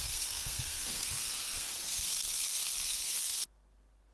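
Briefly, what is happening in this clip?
Two steaks sizzling on the preheated hotplate of a gas barbecue.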